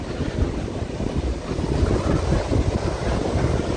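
Wind buffeting the microphone in irregular low rumbles, over a faint wash of ocean surf breaking on the beach.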